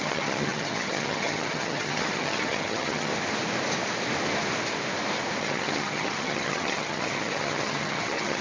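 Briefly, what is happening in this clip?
Heavy rain mixed with hail pelting down on a street and corrugated metal roof sheets, a dense steady hiss of drops and hailstones.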